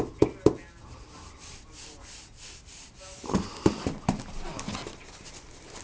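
Foam pool noodle slapping down on a cat and carpet in a quick steady rhythm, about four strikes a second, stopping after about a second and a half. A few seconds later come several irregular thumps and rustling as the noodle and the cat tussle.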